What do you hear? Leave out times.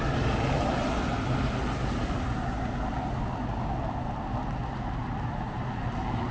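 Street traffic on a wet road: vehicles passing with tyre hiss and engine rumble.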